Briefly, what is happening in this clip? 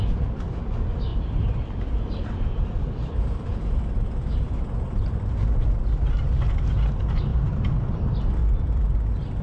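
Steady low rumble of wind and road noise from riding a bicycle, with scattered light clicks and rattles.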